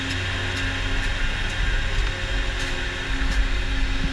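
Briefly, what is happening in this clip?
Skis sliding over groomed snow in a steady hiss, with wind rumbling on the camera's microphone.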